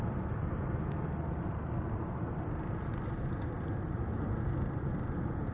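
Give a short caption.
Steady low road and wind noise inside the cabin of a Volkswagen Golf towed on a tow rope at close to 100 km/h, with a few faint ticks now and then.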